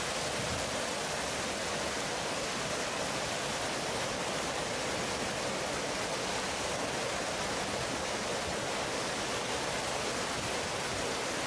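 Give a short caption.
Canal water spilling over a long concrete weir in a continuous sheet and churning into white water below: a steady rush.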